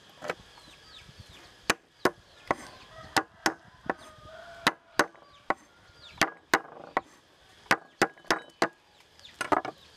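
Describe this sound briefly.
Heavy cleaver chopping red chilies on a wooden cutting board.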